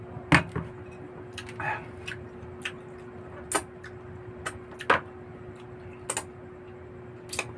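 Close-up eating sounds: scattered wet lip smacks and finger-licking clicks while chewing, with a sharper knock about half a second in, over a faint steady hum.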